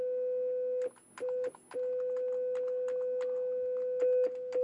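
Commodore Amiga 1200 playing a steady 500 Hz sine test tone through its repaired audio output, with sharp clicks as the channels and settings are switched. The tone cuts out twice briefly about a second in, with a faint very high tone in the gaps, and stops near the end. Its clean steady sound shows the audio circuit, just fixed with new capacitors, is working.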